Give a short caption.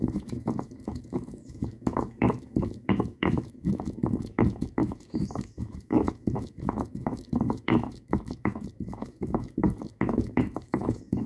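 Stone pestle grinding a chipotle chile in a stone molcajete.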